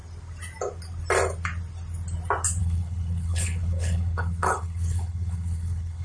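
Scattered sharp clicks and light taps, about eight of them, over a steady low hum.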